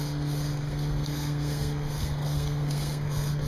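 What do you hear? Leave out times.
Wind buffeting the microphone over open water, with a steady low hum underneath.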